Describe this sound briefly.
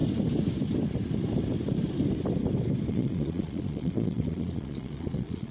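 Mobile crane's diesel engine running while it hoists an aluminium dome roof.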